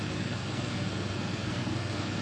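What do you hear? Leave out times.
Industrial thicknesser (wood planer) running steadily, an even machine hum with no change in pitch or load.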